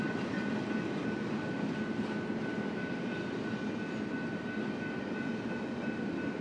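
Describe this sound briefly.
Double-stack intermodal container train rolling past at close range: a steady rumble of steel wheels on rail with a light rhythmic clicking of wheels over the rail joints, and a thin steady high tone over it.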